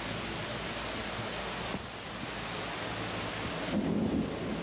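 Steady hiss of rain, with a single click about two seconds in and a brief low rumble about four seconds in.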